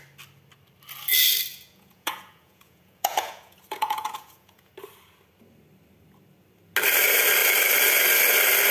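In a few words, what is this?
coffee grinder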